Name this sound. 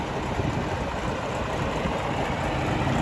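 backhoe engine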